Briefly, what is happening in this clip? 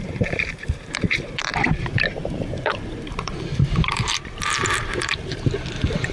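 Underwater sound picked up by a camera in its waterproof housing on a reef.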